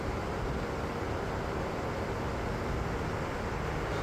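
Steady, even background rumble and hiss of a large hall, with no speech.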